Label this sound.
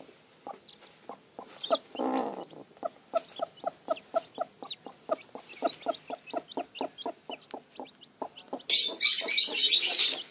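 chicken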